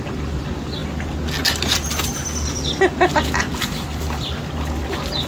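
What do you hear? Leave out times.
Garden ambience: faint bird chirps over a steady low hum.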